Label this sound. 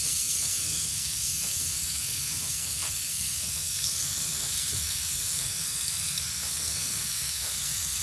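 bath bomb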